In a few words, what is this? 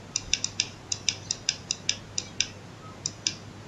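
computer mouse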